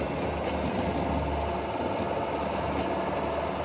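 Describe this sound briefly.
Radio-controlled model construction machines running steadily.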